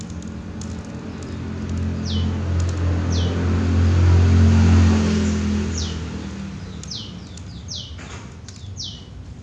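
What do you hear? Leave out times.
A small bird chirping over and over.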